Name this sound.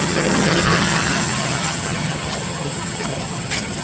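engine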